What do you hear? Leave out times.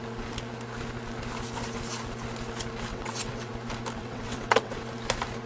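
Hands handling a small cardboard box, closing its flaps and turning it over, with scattered scrapes, taps and rustles of cardboard on a tabletop.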